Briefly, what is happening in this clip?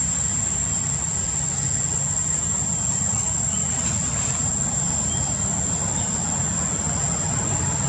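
Steady, high-pitched insect drone that holds one unbroken tone, over a low steady rumble.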